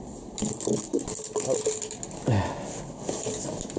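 Grey PVC pipe pieces knocking and clattering on a concrete floor as they are handled, a quick run of sharp knocks, some with a short hollow ring, then a few scattered clicks.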